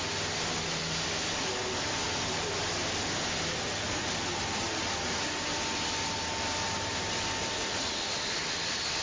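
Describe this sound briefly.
CNC stone engraving router cutting a flat stone slab under a water-coolant spray: a loud, steady hiss of cutting and spray over a low hum, with a thin, steady spindle whine.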